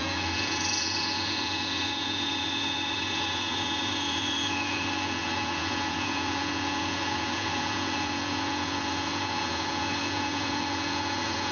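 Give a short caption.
Ganesh CNC lathe spindle running at speed while the parting tool turns the profile on a 3/8-inch aluminium bar.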